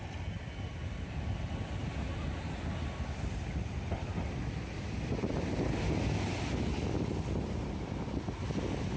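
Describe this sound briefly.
An engine running steadily under surf washing up the sand, with wind buffeting the microphone.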